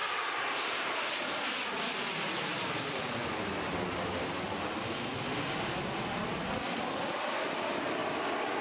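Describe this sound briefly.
Boeing 737-800's twin CFM56-7B turbofan engines at approach power, passing low overhead on landing approach.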